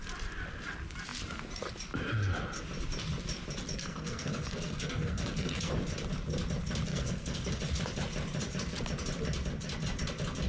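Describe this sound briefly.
Domestic tom turkeys strutting over dry leaf litter.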